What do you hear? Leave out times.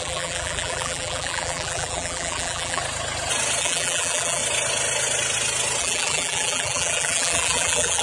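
Kubota L3608 compact tractor's three-cylinder diesel engine running steadily, with its note changing a few times.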